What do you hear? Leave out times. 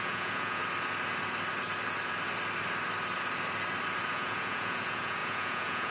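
Milling machine running steadily.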